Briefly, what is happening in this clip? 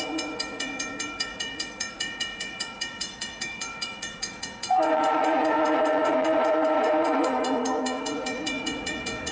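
Grade-crossing bell ringing steadily while an approaching diesel freight locomotive sounds its multi-note horn.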